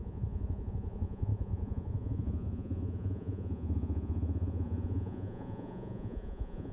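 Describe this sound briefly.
Yamaha Ténéré 700's parallel-twin engine pulling away and accelerating at low road speed.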